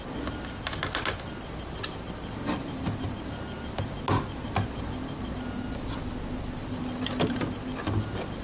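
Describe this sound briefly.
Scattered faint clicks and ticks of a screwdriver working screws and of plastic and metal parts being handled inside an opened video projector.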